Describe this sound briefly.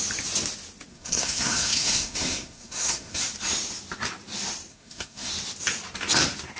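Dogs and a cat play-wrestling: snuffling and breathing through the nose, with fur rustling and paws scuffing in irregular bursts.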